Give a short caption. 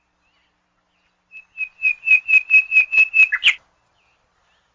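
A small songbird calling.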